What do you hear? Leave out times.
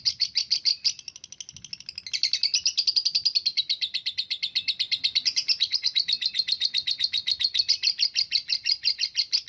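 Fischer's lovebird giving its long 'ngekek' chatter.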